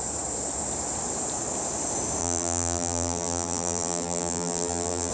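Cicada buzzing in a steady, unbroken high-pitched drone, over a low background rumble.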